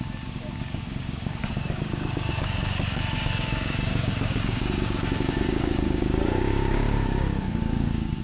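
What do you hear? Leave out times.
Trials motorcycle engine running close by at low revs.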